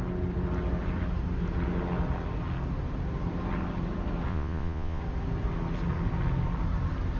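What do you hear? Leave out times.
A steady engine drone over a deep rumble, its pitch shifting slowly.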